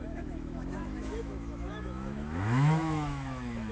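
A trials motorcycle's single-cylinder engine running at low revs, then one throttle blip about two and a half seconds in that rises in pitch and falls back.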